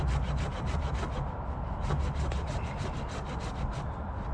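Folding pruning saw cutting a notch into a fallen, moss-covered tree trunk, sawing with quick, even back-and-forth strokes.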